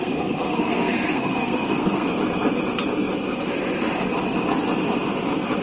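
Handheld butane torch burning with a steady hiss as it is played over wet acrylic pour paint to pop air bubbles and bring out the pearl white.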